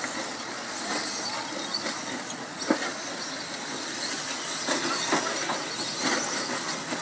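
Radio-controlled short course trucks racing on a dirt track: a steady hiss of motors and tyres, with several sharp knocks, the loudest about two and a half seconds in.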